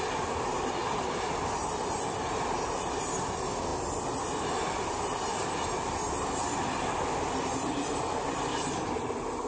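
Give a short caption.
Intercités train of Corail coaches hauled by a BB 26000 electric locomotive passing.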